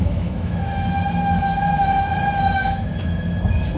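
Interior running sound of a JR Kyushu 813 series electric train car nearing a station: a steady low rumble, with a strong steady tone held for about two seconds that then gives way to a fainter, higher steady tone.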